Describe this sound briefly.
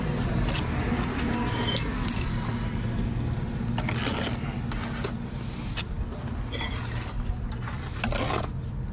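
Steel brick trowel working mortar and laying bricks: repeated scrapes of the blade and sharp clinks and taps as bricks are set down and tapped in, a few of them ringing briefly. A steady low rumble runs underneath.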